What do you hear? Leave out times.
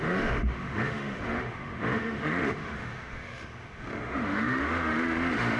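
Motocross bike engine heard from onboard at race pace, revving up and falling off again and again as the rider accelerates, shifts and brakes, with wind noise and sharp knocks.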